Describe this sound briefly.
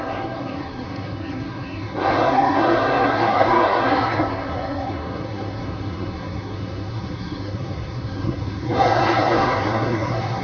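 Air horn of the lead diesel locomotive, a GE AC4400CW, sounding five chord blasts as the train approaches a grade crossing.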